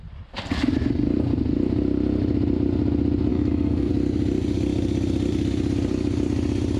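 Pit bike's single-cylinder four-stroke engine catching about half a second in, then running steadily. The owner takes the way it runs as a bad sign: it is spitting back badly into the carburettor.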